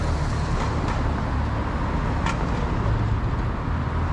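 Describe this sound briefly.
City road traffic: cars passing close by, a steady rumble with a few brief sharp clicks.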